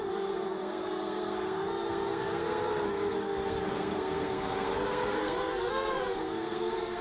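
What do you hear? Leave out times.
ZMR 250 mini quadcopter's brushless motors and propellers whining in flight, heard from the onboard camera.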